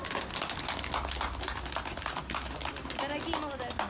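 Scattered hand claps from a small group of people, sharp and irregular, about four or five a second, with a few voices among them.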